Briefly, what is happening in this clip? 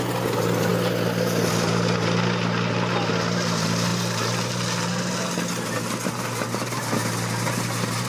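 John Deere tractor engine running steadily under load while pulling a rotavator through dry soil, fading gradually as the tractor moves away.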